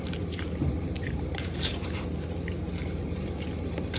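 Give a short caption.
Close-up chewing and wet mouth sounds of a person eating chicken Alfredo with a spoon, with scattered short sharp clicks, over a steady low hum.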